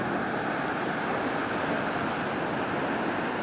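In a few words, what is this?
ocean waves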